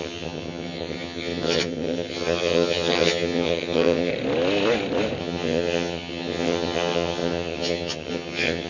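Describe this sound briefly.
Enduro dirt bike engine revving up and down constantly over rough terrain, with scattered knocks and clatter from the bike over rocks.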